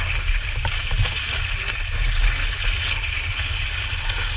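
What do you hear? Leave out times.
Skis hissing steadily over snow.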